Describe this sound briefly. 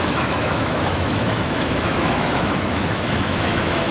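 Double-stack intermodal well cars of a freight train rolling past close by: a steady rumble and clatter of steel wheels on rail.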